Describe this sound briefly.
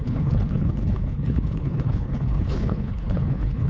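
Wind and riding rumble on a GoPro HERO 8's microphone while a road bike climbs a steep grade. Many short irregular ticks run through the rumble.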